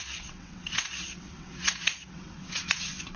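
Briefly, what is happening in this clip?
Kitchen knife slicing through a red apple on a plate, a short sharp click with each stroke as the blade cuts through and meets the plate, about nine strokes at a steady pace.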